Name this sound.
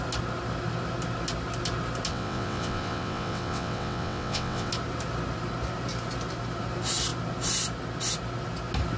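air conditioner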